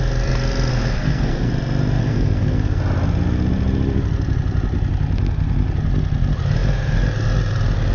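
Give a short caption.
BMW F900R's parallel-twin engine with an Arrow exhaust, running steadily under way.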